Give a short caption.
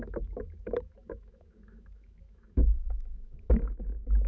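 Underwater sound from a BlueROV2 remotely operated vehicle: a low rumble with a faint steady hum from its thrusters, broken by scattered knocks and clicks.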